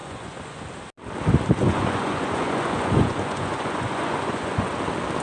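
Steady rain pattering on wet ground and puddles. The sound cuts out for a moment about a second in, comes back louder, and a few low thumps stand out soon after.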